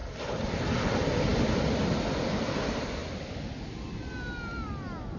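Ocean surf: a wave breaks and washes up the beach, swelling about a second in and fading by the middle, with wind buffeting the microphone. Near the end, a short falling whistle.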